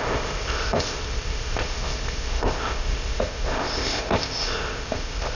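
Footsteps on a wooden marina walkway: about six light knocks, evenly spaced a little under a second apart, over a faint steady hiss.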